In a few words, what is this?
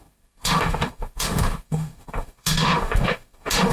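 RC car parts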